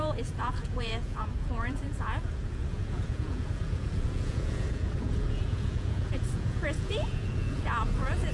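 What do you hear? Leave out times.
Street traffic.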